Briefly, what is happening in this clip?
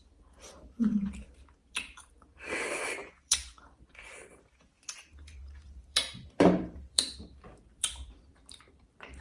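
Close-miked eating of braised crab and boiled snails: chewing.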